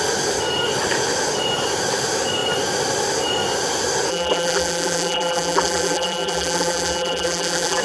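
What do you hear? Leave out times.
Insects chirping in a steady, rhythmic pulsing chorus, with a few sharp taps of a knife on a wooden cutting board.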